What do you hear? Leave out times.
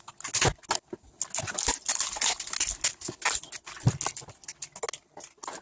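Black plastic casing of an HP 8-cell laptop battery pack being cracked and pried apart by hand, giving irregular sharp clicks, cracks and scraping, with the 18650 cells inside knocking as they are worked loose.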